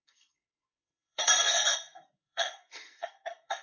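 A person coughing: one loud, hard cough about one and a half seconds in, then a run of several shorter, weaker coughs.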